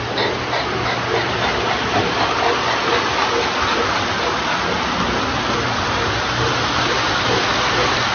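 Lionel O-gauge Chessie System steam train, the 2-8-4 Berkshire No. 8003 with its yellow cars, running on three-rail track: a steady rolling rumble with a faint regular beat.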